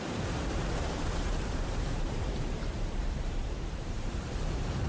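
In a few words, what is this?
rushing noise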